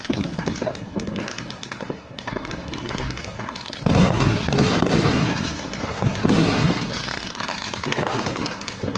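Fireworks going off: a dense, continuous run of crackling pops that suddenly grows louder about halfway through, then eases off toward the end.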